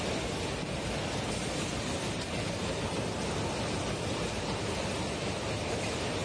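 Corrugated carton converting line running, with red carton blanks passing over its roller conveyors: a steady, loud mechanical din with no clear rhythm.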